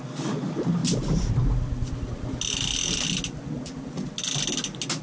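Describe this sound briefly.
A fishing reel's clicker ratcheting.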